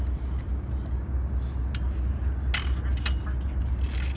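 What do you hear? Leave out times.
Steady low rumble.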